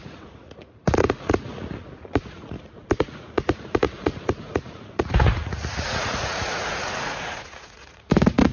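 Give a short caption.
Fireworks finale barrage: a rapid, irregular stream of sharp bangs and reports.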